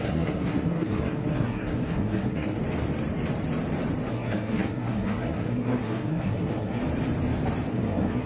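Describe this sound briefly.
Diesel locomotive engine running steadily beside a station platform, a constant low hum with a few steady pitched tones.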